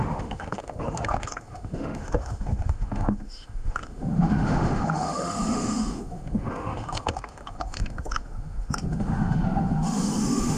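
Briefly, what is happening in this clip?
Scuba diver breathing through a regulator underwater.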